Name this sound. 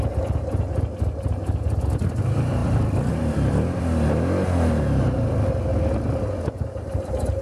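motorcycle engine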